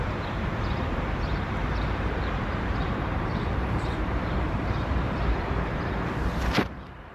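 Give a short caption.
Outdoor city background noise: a steady, rumbling hiss of the open air and distant traffic.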